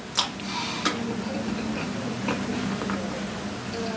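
A person eating a hard tamarind candy: faint mouth sounds with a couple of sharp clicks about half a second and a second in, then a few fainter ticks, over a steady low hum.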